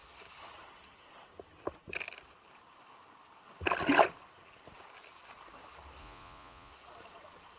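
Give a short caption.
Kiteboard skimming over shallow lagoon water: a steady rush of water with a few splashes.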